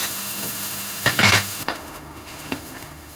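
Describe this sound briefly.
Butter-sugar caramel with chopped apples sizzling in a stainless steel saucepan, stirred with a wooden spoon that clicks against the pan now and then.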